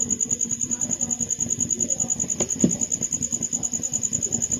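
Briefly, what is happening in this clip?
Aluminium idli plates and a ladle knocking and clinking against metal while batter is spooned into the molds and the plates are stacked.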